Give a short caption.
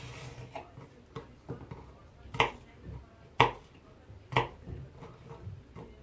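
Kitchen knife slicing red peppers on a wooden cutting board: irregular sharp knocks as the blade meets the board.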